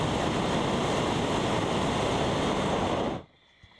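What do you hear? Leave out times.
Hot air balloon's propane burner firing a long blast.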